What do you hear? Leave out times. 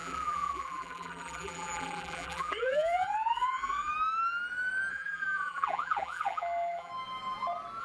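An emergency vehicle siren cycling through its tones.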